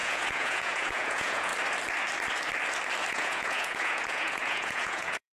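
A room of about a dozen seated people applauding, a dense patter of hand claps that cuts off abruptly about five seconds in.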